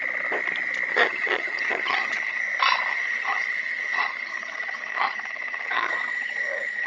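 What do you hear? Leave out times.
Wetland frog chorus: a steady high-pitched trill runs throughout, with short croaking calls scattered irregularly over it.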